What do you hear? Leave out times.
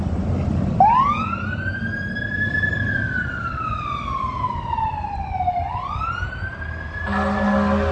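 Ambulance siren sounding a wail: three slow cycles, each rising quickly and falling slowly.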